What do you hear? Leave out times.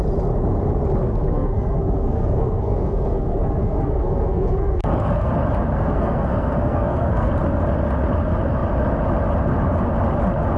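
Wind and road noise on a GoPro riding on a moving road bike.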